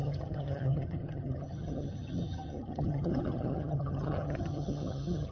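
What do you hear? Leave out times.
Scuba diver breathing through a regulator underwater.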